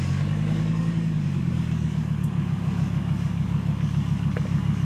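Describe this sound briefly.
Engine of a tube-frame off-road buggy running steadily at low revs while it crawls over rough ground.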